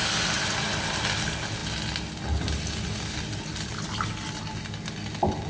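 Water poured from a plastic jug into a hot saucepan of browned ground beef sizzles loudly, and the sizzle dies away as the pan cools. Later come a few light knocks of a plastic spatula stirring in the pan.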